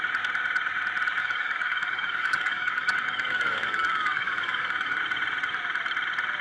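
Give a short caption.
Highway traffic and motorcycles passing on an interstate, a few of them falling in pitch as they go by, over a steady high-pitched hum.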